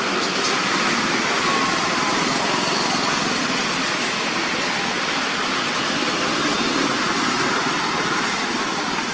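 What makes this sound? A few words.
background noise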